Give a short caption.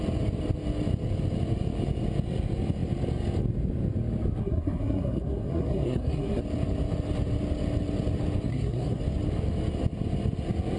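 A racing pickup truck's engine at full race load, heard from the truck's own bed, its pitch rising and falling several times as the driver accelerates and lifts around the dirt oval, over a constant low rumble.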